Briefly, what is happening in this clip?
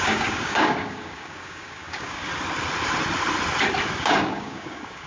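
A 16-ton pile hammer driving a pile casing into the ground.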